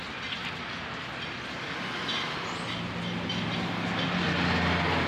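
Low engine rumble that builds over the second half and is loudest near the end, over a steady background noise.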